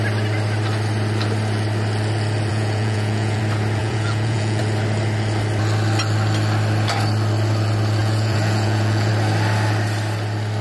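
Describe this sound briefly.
Truck-mounted borewell drilling rig's engine running steadily, a constant low drone that does not change pitch.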